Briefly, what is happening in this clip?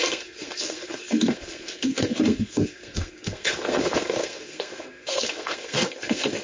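Irregular rustling and crinkling of the Urban Worm Bag's black fabric as it is handled and fitted onto its tubular frame, in quick uneven strokes with a few short pauses.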